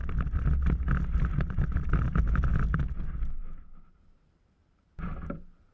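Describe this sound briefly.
A small sled with a camera on it being dragged over dry grass: a rough scraping and rubbing noise in two long stretches with a short burst between them, stopping dead whenever the sled stops.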